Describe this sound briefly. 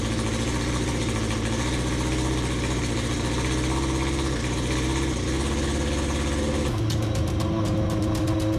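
1980 Kawasaki KZ750 LTD motorcycle engine cranked on the electric starter in a run of even pulses, a short pause.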